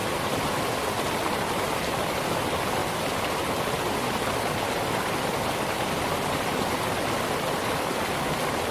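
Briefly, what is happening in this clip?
Steady rush of falling water, like a waterfall pouring into a pool.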